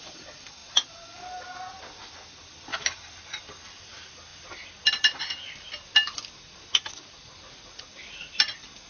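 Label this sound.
eating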